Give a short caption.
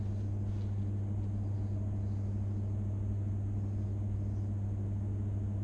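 Steady low hum inside a vehicle cabin, unchanging throughout, with a few faint ticks.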